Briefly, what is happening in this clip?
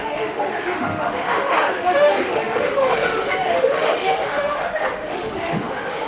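Many students' voices talking over one another in a classroom: a steady, indistinct murmur of overlapping chatter.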